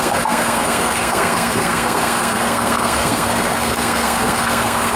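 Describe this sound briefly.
Garden fountain's water trickling and splashing steadily into its stone basin.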